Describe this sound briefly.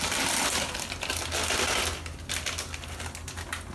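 Plastic zip-top bag rustling and crinkling as it is handled and shaken.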